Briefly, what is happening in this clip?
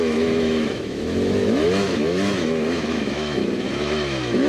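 Dirt bike engine revving up and down over and over, the throttle worked in short bursts as the bike picks its way over loose rock.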